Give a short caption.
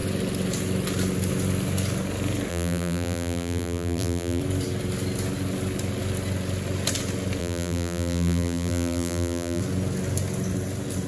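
Walk-behind gasoline lawn mower's small engine running at a steady speed while cutting grass.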